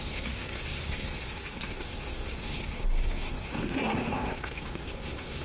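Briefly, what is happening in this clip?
Hot oil sizzling in a small pan as a tempering of sesame seeds, green chillies and curry leaves fries.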